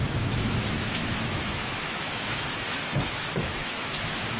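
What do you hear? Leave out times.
Steady rain falling on pavement.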